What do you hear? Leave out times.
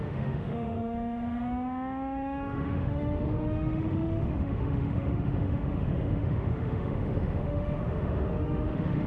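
Inline-four sport bike engine pulling hard, its pitch climbing through the revs, dropping at shifts and easing off.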